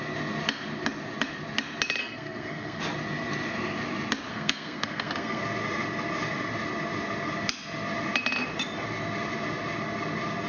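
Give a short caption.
Blacksmith's hammer striking hot steel on an anvil.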